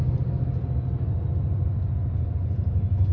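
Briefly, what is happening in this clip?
Diesel-electric switcher locomotives working a rail yard.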